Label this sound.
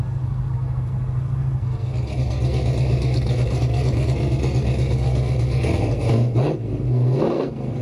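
truck exhaust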